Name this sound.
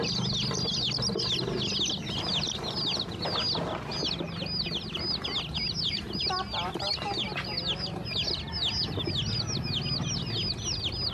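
chicks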